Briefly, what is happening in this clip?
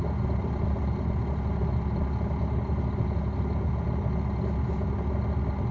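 Caterpillar C13 ACERT diesel engine of a 2009 NABI 416.15 transit bus idling steadily, heard from the rear seats inside the bus.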